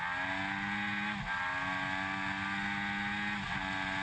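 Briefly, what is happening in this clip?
2006 Triumph Daytona 675's three-cylinder engine at track speed, revs climbing and falling repeatedly through the bends, with quick breaks at gear changes, over a steady rush of wind and road noise.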